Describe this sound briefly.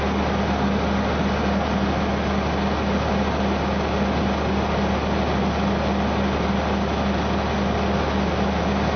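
John Deere 4230 tractor's six-cylinder diesel engine running steadily, a continuous mechanical rumble with a steady low hum.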